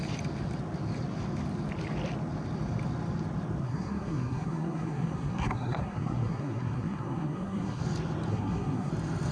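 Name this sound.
trolling motor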